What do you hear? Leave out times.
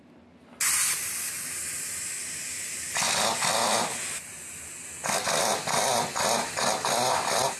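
Pneumatic impact wrench hammering in short bursts as it loosens bolts on the engine front.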